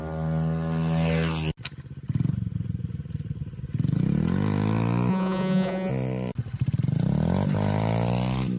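Small Honda XR mini dirt bike's single-cylinder four-stroke engine running while being ridden, its pitch rising and falling with the throttle. The sound breaks off abruptly twice.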